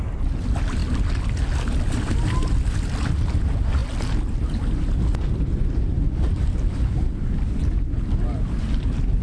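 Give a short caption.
Strong wind buffeting the microphone, a steady low rumble over choppy water washing against the pier pilings.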